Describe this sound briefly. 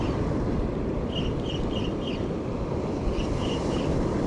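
Surf breaking and washing across a shallow rocky reef flat, with wind buffeting the microphone.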